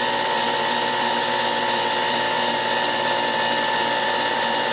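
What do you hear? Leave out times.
Film projector running: a steady mechanical whir holding several fixed tones, unchanging throughout.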